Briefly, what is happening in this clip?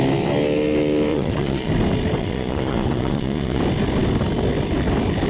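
Small outboard motor running steadily, pushing a mini boat a short way across the water.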